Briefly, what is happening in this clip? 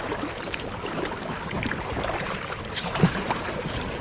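Water lapping and splashing against the bow of a moving kayak, a steady wash broken by frequent small, irregular splashes.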